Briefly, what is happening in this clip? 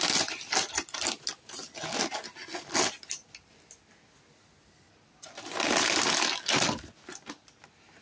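Clear plastic bag crinkling in several bursts as it is handled and cut open with scissors.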